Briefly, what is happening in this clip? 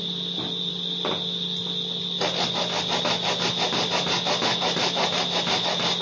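Fresh corn cobs grated on a metal box grater into a bowl.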